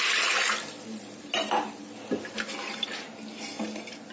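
Water poured from a glass onto lentils in a pressure cooker, splashing loudly for about the first second. After that come a few light knocks and clinks in the pot.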